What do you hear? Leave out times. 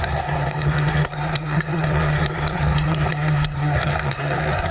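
Victory Cross Country motorcycle's V-twin engine running steadily at road speed, its pitch shifting a little with the throttle. Wind rush and the hiss of tyres and spray on the rain-soaked road run through it, with occasional sharp taps.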